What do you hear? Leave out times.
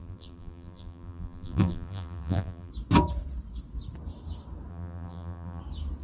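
Water swishing in a plastic gold pan as fingers work through the concentrates.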